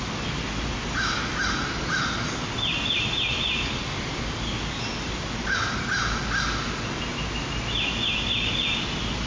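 Distant birds calling: a set of three short calls followed by a quick run of four higher notes, the same pair of phrases coming twice, over a steady low rumble.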